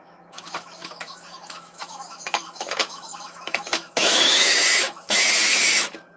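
Electric mini food chopper (a Fakir rondo) run in two pulses of about a second each, its motor whine rising as it spins up, as it chops pieces of sponge cake into crumbs. Before that, a knife scrapes and taps against the chopper's glass bowl and the motor head clicks onto it.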